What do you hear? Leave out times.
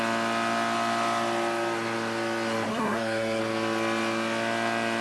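Fiat 126p race car's air-cooled two-cylinder engine held at high revs under load, heard from inside the cabin.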